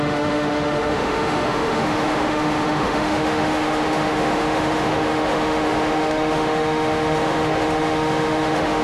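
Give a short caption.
Electric motor and propeller of an S800 FPV model plane running at a steady cruise: a loud, steady drone with a higher tone that drifts slowly up and down. Wind rush hisses on the onboard camera's microphone.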